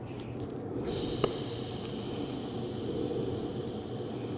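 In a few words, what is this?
welding arc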